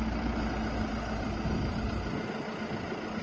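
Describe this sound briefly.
Engine of a large Marine Travelift boat forklift running as it moves about, a steady low rumble with a hum, the rumble dropping away briefly a couple of times.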